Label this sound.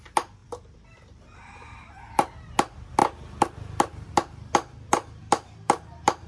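hammer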